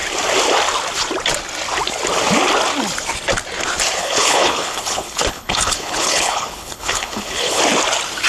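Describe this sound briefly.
Creek water sloshing and splashing in repeated surges as people wade and rake brush out of a log jam at a culvert, with many sharp clicks and knocks from the sticks and rake scattered through.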